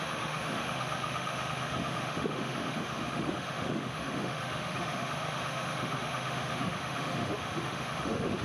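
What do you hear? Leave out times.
Ford 445 loader tractor's three-cylinder diesel engine running with a steady clatter while the loader is worked and the tractor drives off.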